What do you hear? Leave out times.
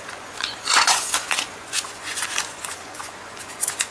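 Close-up handling of a CD's paper booklet and plastic jewel case: scattered soft rustles and crinkles as the glossy pages are bent and turned, with a few sharp clicks and taps of the plastic case.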